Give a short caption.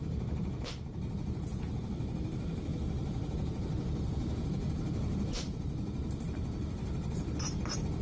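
Copper-tipped billet striking the edge of a raw flint blank, knocking flakes off low platforms: sharp clicks at irregular intervals, about twenty in all, some in quick runs of taps.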